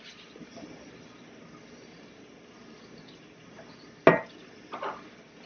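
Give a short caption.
Dishes and kitchen containers being handled while hand-washing at a sink, knocking together in sharp clatters.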